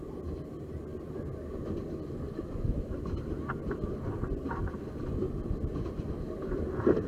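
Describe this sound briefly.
Steady low rumbling noise of water and wind on the microphone, muffled as if heard through a waterproof camera case, with a few sharp knocks.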